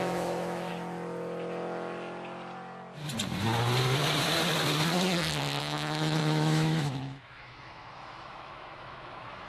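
Rally car engines at speed, in three short edited shots. First a steady engine note. Then, loudest, a car at full throttle with a rising and then falling pitch over a loud rushing noise. It ends with a fainter, more distant engine hum and noise.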